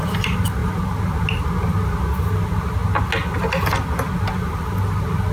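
Plastic cuvettes being lifted out of and slotted into a colorimeter's sample holder: a scatter of small clicks and taps, most of them about three to four seconds in, over a steady low hum.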